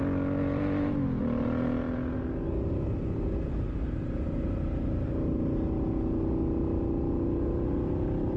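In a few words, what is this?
motorcycle engine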